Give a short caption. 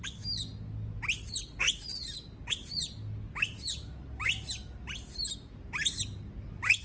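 Caged baby monkey screaming over and over.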